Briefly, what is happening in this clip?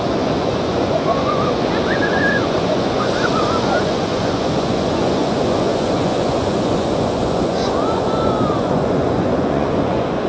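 Ocean surf breaking steadily on a sandy beach, a continuous rushing wash of waves, with faint distant voices now and then.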